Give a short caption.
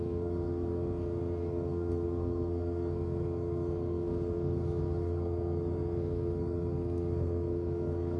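Boeing 717 cabin noise in flight: the rear-mounted Rolls-Royce BR715 turbofans and the airflow make a steady roar, with a strong held hum of several tones over it.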